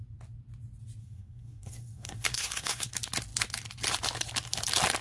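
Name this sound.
foil wrapper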